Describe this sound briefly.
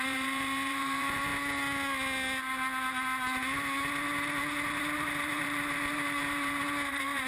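Two-stroke gas engine of a radio-controlled model boat running at high revs, heard from on board: a steady high whine that wavers a little with the throttle, over the rush of water and spray.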